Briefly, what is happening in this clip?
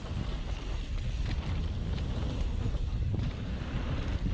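Heavy wind buffeting on an action camera's microphone during a fast mountain-bike descent. Under it runs a steady rolling noise with scattered crackles and rattles from the tyres on the dirt trail and the bike.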